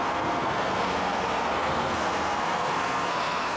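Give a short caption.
Race convoy cars and motorbikes passing one after another close by along a street, over a steady din of roadside spectators' voices.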